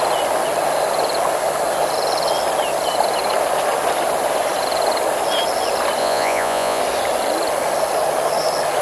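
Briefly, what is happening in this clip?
Outdoor bush ambience: a steady rushing wash with insects chirping in short, evenly repeated pulses and a few brief bird chirps scattered through, over a faint steady hum.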